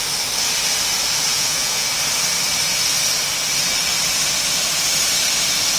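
Boeing F/A-18 Hornet twin jet engines running on the ramp: a steady loud jet rumble with a high whine held over it.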